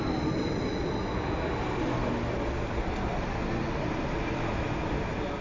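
Electric passenger train pulling in alongside the platform: a steady rumble and rush of the carriages, with a thin high whine that fades out about one and a half seconds in.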